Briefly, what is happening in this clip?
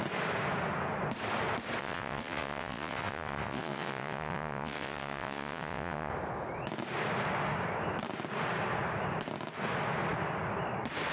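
Daytime fireworks barrage: aerial shells bursting in quick succession, their bangs overlapping into a continuous crackling rattle with no pause.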